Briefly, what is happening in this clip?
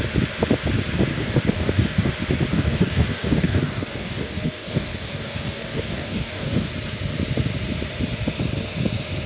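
Steady rumbling air noise from a fan, with the airflow buffeting the microphone.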